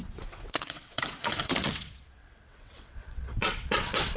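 Paintball fire: sharp pops and thuds in irregular volleys, a few about a second in, a quick cluster around a second and a half, and a faster run of about half a dozen near the end.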